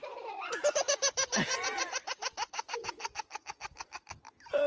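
A person laughing hard: a long run of quick, even "ha-ha-ha" pulses lasting about three and a half seconds, followed by a short voiced sound near the end.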